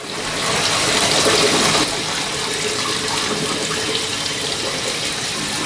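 Water running and trickling steadily in a backyard aquaponics system, fading in at the start and slightly louder for the first two seconds.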